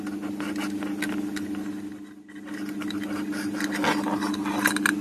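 Light scratching, rubbing and small clicks of a plastic phone-charger casing and its wires being handled, with more clicks near the end, over a steady low hum.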